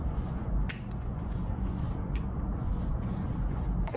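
Handling noise on a phone microphone: a steady low rumble with a few faint clicks, then a cluster of knocks and rubbing near the end as the phone is reached for.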